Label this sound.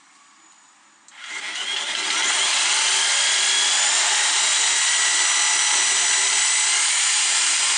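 jigsaw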